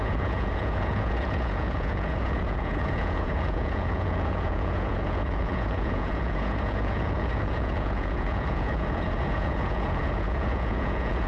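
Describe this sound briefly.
Winged dirt-track race car's engine running at a steady pitch, recorded onboard while the car laps the dirt oval, over a strong low rumble.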